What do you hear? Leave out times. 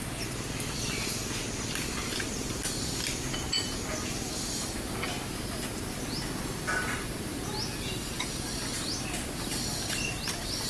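Outdoor ambience.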